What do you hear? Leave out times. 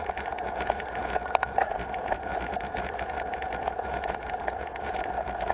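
Mountain bike rolling over a rough dirt trail, picked up by a bike-mounted camera: a steady drone with a low rumble, broken by frequent clicks, knocks and rattles as the bike bumps over stones.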